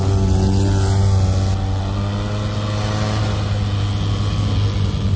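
Side-by-side UTV engine running steadily while driving through deep snow, its drone wavering slightly in pitch.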